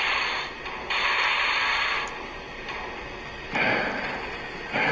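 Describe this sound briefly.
Lionel Legacy steam locomotive's onboard sound system as the engine starts to move: two long hisses.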